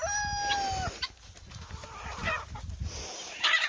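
A rooster crowing, its long, slightly falling last note ending about a second in, followed by scattered clucks from the flock and a brief flutter of wings near the end.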